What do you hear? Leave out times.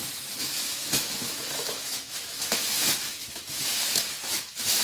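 Thin plastic carrier bags rustling and crinkling as they are handled and pulled off a cardboard box, with irregular sharp crackles throughout.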